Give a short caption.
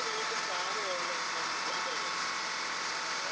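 A boat's engine running steadily without a break, with people's voices heard intermittently over it.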